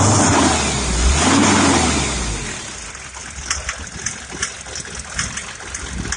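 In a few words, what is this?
diesel engine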